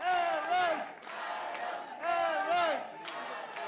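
A rally crowd chanting in unison: a two-syllable shout repeated about every two seconds, with clapping between the shouts.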